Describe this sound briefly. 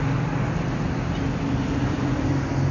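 City street traffic: vehicles running along the road with a steady low engine hum.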